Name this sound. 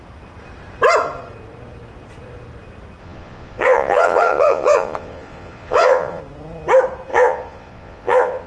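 dog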